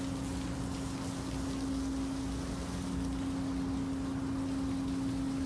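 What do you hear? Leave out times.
Ship's engines and machinery humming steadily, with one constant tone over a low drone, and a steady hiss underneath.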